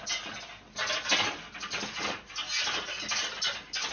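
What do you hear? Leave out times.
Metal kitchenware clattering.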